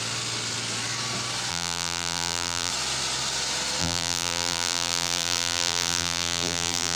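Massey Ferguson 260 tractor's diesel engine running steadily and hard, pulling a heavily loaded trolley through mud so that its front wheels lift off the ground.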